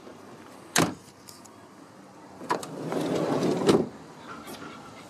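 A car's front door slammed shut about half a second in. A couple of seconds later the sliding rear door is unlatched with a click, rolls along its track for about a second and thuds shut.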